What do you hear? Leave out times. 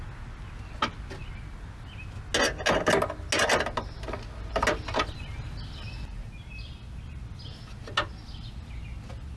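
Short bursts of metallic clicking and clanking from hand tools and bolts as a battery tray is fastened into a pickup's fender, in several clusters.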